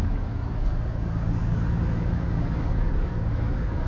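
Taxi car driving, heard from inside the cabin: a steady rumble of engine and road noise with a low hum.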